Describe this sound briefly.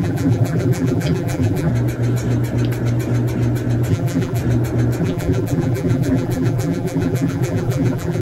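Steady low electrical hum under a faint, even scratchy noise.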